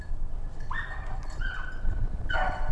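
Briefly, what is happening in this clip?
Beagle baying while running a freshly jumped rabbit by scent.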